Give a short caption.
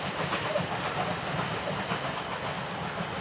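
Ivatt Class 2MT 2-6-2T tank engine 41241 working hard with a train of coaches, its rhythmic exhaust beats fading steadily as it pulls away.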